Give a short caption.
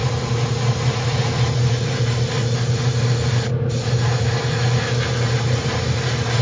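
An airbrush spraying gloss black paint as the undercoat for a metallic finish.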